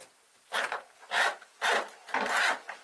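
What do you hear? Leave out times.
Metal drain-snake cable being pulled out of a sink drain through a rag in a gloved hand.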